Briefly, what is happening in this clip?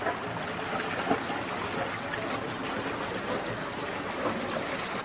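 Small motor boat running slowly at low speed, a steady low engine sound mixed with outdoor water and wind noise.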